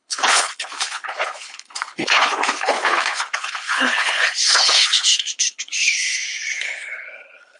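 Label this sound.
brayer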